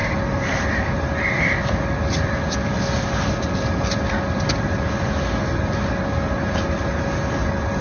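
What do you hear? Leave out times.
Steady hum of outdoor city background at a train station.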